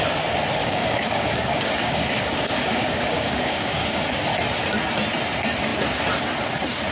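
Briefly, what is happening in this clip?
Train of milk tank wagons rolling past on the rails.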